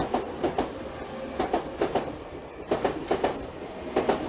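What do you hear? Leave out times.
Tobu Tojo Line electric commuter train passing a level crossing.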